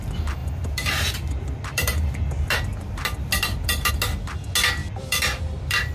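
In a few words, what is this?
ladle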